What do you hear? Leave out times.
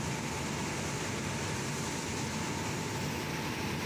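Wheat starch processing machinery running: a loud, even, continuous mechanical noise with a faint steady whine.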